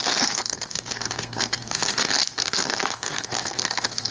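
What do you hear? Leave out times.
Foil trading-card pack wrapper being torn open and crinkled by hand, a dense crackling with sharp clicks.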